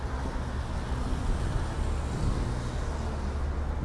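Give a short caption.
Wind buffeting the microphone while moving along a road, over the rush of passing car traffic.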